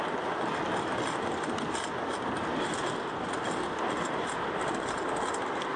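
R62A subway train running through a tunnel and into a station, heard from inside the car: a steady rumble of wheels on rail with a scatter of sharp high clicks from the wheels and track.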